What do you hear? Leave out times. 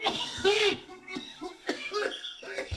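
A man coughing in distress as he has a heart attack. It starts with quiet, laboured breathing.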